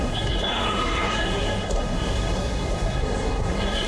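Busy city street traffic: a steady rumble of engines with vehicle horns honking, one held for about a second near the start and shorter toots later.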